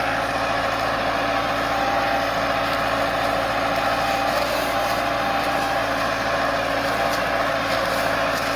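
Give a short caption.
Diesel farm tractor engine running steadily under load as it hauls a heavily loaded trolley, growing slightly louder as it comes closer.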